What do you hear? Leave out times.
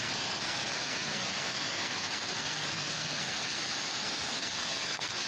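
Waterfall pouring and splashing over rocks, heard close up in the spray as a steady rush of falling water.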